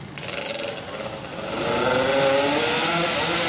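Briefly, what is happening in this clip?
Honda Dio 125 scooter engine revved hard as it accelerates toward and past the listener.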